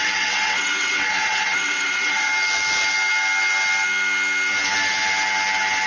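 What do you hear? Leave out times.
Small bench grinder running, with a wooden handle held against its wheel, giving a steady motor hum and a rubbing, grinding noise.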